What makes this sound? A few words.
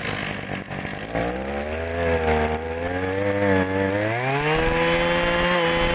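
brush cutter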